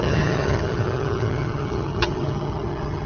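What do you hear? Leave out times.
Case IH 620 Quadtrac's diesel engine working under load as it pulls a scraper through dirt, getting louder as it passes close and easing off after. A few sharp knocks stand out over the engine.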